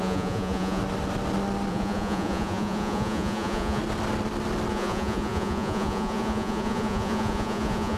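Suzuki GSX-R 750's inline-four engine, fitted with a short aftermarket exhaust, running at a steady highway cruise. Its pitch creeps slowly upward as the bike gains a little speed, under loud wind rush.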